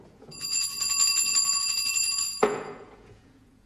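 A small brass handbell shaken hard, its clapper striking rapidly in a steady ring for about two seconds. A single loud thump cuts it off.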